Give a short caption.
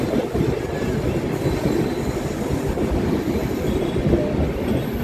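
Passenger train running slowly, heard from inside a coach at an open window: a steady rumble of wheels on the rails with irregular clacks.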